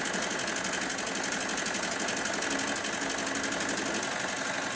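Brother-type BAS-326G direct-drive programmable pattern sewer running steadily at high speed, its needle bar and shuttle hook stitching a box-and-cross bar tack into safety-belt webbing as the clamp moves the work.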